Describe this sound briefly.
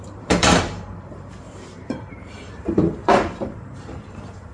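Pans knocking on a gas hob's pan supports as a lidded pan is moved off and a square grill pan set down: three clunks.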